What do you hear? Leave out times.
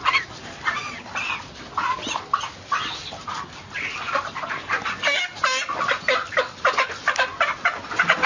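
A flock of six-week-old Ross 308 broiler chickens clucking and calling.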